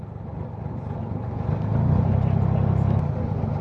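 Narrowboat diesel engine running with a steady low hum, growing louder about two seconds in.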